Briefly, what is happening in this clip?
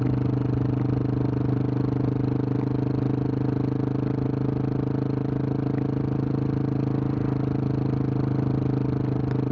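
A 2021 Husqvarna 701 Supermoto's single-cylinder engine, breathing through a Wings aftermarket exhaust, running steadily under way.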